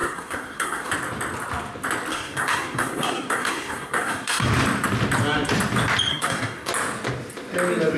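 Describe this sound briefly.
Table tennis ball being struck by bats and bouncing on tables, many quick sharp clicks in rallies, with indistinct voices in the echoing hall.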